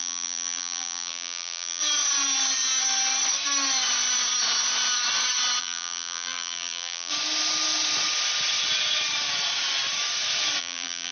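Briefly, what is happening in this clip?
Electric angle grinder cutting and grinding the steel blade of an old meat axe. The motor's whine dips in pitch again and again as the disc is pressed into the metal, over the scraping hiss of the disc on steel.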